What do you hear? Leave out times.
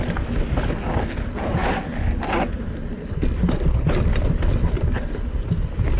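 Wind buffeting a helmet-mounted action camera's microphone as a hardtail mountain bike runs fast down a rough dirt trail, with rattles and knocks from the bike over bumps.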